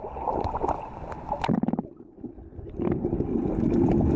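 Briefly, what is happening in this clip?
Muffled underwater water noise heard through a camera held below the surface.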